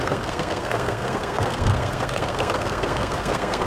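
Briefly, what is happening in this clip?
Steady rain falling on the car, with many small drop ticks over an even hiss.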